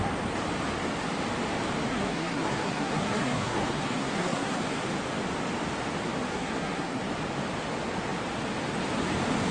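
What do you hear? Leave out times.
Small waves breaking and washing on a sandy beach, a steady rushing hiss.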